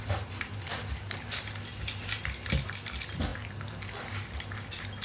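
Shiba Inu eating dry kibble topped with mackerel from a stainless-steel bowl: an irregular run of small crunches and clicks of chewing, several a second.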